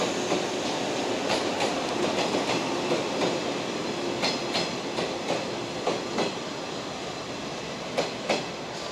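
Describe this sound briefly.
JR West 113 series four-car electric train rolling past at low speed, its wheels clicking over rail joints and points above a steady running rumble. The clicks come thicker as the cars pass mid-way.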